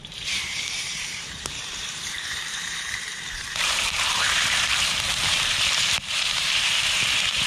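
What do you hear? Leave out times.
Steak sizzling in a frying pan over a campfire.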